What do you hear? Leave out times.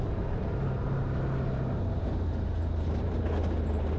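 Side-by-side UTV engine running as it drives over a rough dirt track. Its note rises and falls several times as the throttle is opened and eased.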